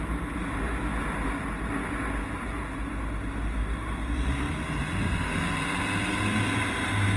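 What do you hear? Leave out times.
Paramotor engine and propeller running in flight.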